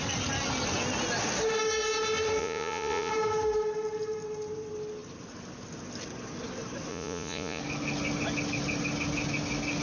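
A truck's air horn sounds one long steady note for about three seconds, starting about one and a half seconds in, over idling truck engines. Near the end, a lower steady tone with a fast high pulsing starts up.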